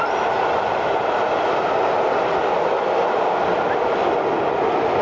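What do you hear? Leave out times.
Steam locomotive 60163 Tornado, an LNER Peppercorn A1 Pacific, passing with its train.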